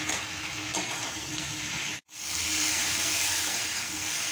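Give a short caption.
Spiced mixed vegetables sizzling in oil in a steel kadai, stirred with a metal spatula that clicks and scrapes against the pan.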